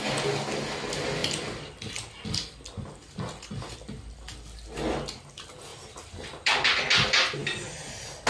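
Wet eating sounds: rice and curry mixed by hand on steel plates and chewed, with scattered small clicks and a short run of louder sharp sounds about six and a half seconds in.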